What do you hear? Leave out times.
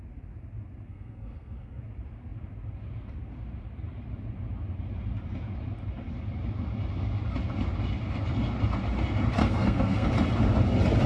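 Freight train hauled by Rail Cargo Carrier locomotive 80 063 approaching and passing, its rumble growing steadily louder.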